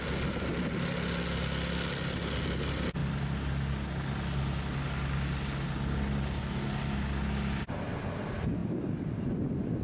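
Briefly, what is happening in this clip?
A Bobcat compact track loader running as it pushes track ballast.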